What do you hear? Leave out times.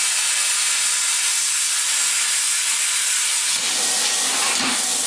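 Everlast Power Plasma 50 plasma cutter cutting quarter-inch plate at 50 amps: the torch's arc gives a steady, loud hiss.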